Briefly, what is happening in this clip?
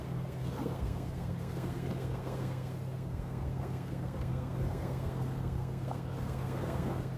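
Small lake waves lapping at the shore, with wind on the microphone, under a steady low engine hum.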